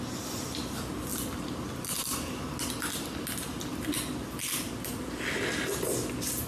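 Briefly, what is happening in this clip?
Snow crab legs being eaten: irregular sharp cracks and clicks of shell bitten and broken, with short stretches of sucking and chewing between them.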